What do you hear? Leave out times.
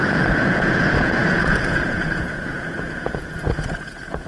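Mountain bike rolling along a dirt forest trail, heard from a head-mounted camera.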